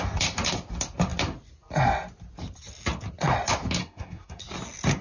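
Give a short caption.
Tin snips cutting through a steel roofing panel: a run of sharp, irregular snips and crunches as the blades bite and the metal tears.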